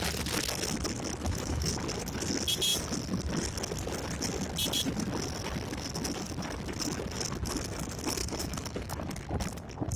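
Yamaha Gladiator 125 cc single-cylinder motorcycle riding along at speed: a steady rush of engine and wind noise on the microphone. Two brief high beeps sound about two seconds apart.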